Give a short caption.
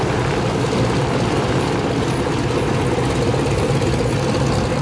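Cessna 195's seven-cylinder Jacobs radial engine running at taxi power as the plane taxis, a steady low engine note with propeller noise.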